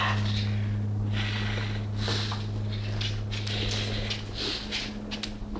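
Handling noise from a hand-held camera being moved, scattered soft scuffs and rustles over a steady low hum.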